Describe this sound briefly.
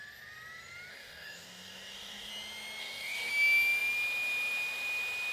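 Electric 700-size RC helicopter spooling up under its governor.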